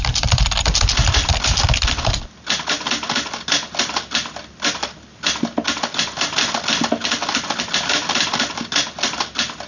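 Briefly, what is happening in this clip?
Fast keyboard typing.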